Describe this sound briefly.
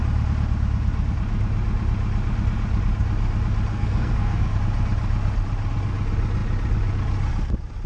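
1939 Piper J-3 Cub's engine running as the plane taxis, heard from inside the cabin.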